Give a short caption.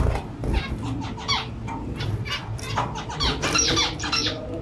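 A flock of caged zebra finches calling: many short, high, nasal chirps from several birds at once, coming in clusters.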